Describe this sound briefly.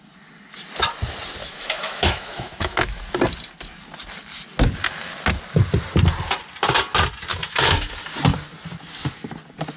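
Rustling and a run of sharp clicks, knocks and thumps as gear is handled inside a car's small cabin.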